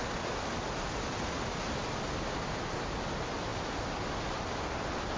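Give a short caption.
Wind blowing steadily as a broad, even rush with no howling tone.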